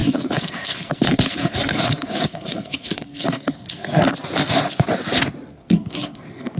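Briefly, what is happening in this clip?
Rustling, scraping and knocking from a phone held in the hand while someone climbs up onto a wooden play set.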